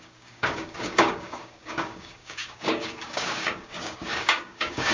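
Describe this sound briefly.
Metal parts of a Suburban NT-34SP RV furnace clinking, scraping and rattling as they are pulled and twisted loose by hand, with irregular knocks throughout.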